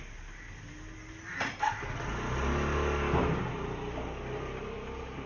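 Road traffic: a motor vehicle passes, its engine growing loudest about three seconds in and then fading.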